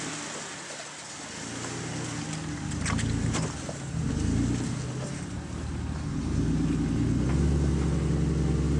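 Jeep Wrangler JK engine working at low speed as it crawls over boulders, its revs rising and falling with the throttle. There are a couple of sharp knocks about three to three and a half seconds in. The engine gets louder and steadier in the last two seconds.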